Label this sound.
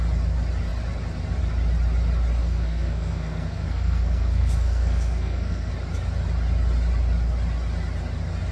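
machine hum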